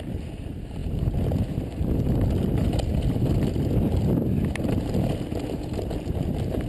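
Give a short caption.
Mountain bike riding fast over a dirt singletrack, heard from a camera on the rider: wind buffeting the microphone and tyres rolling over dirt, with rattles and knocks from the bike over bumps.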